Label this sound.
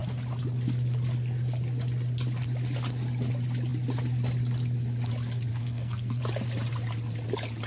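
hum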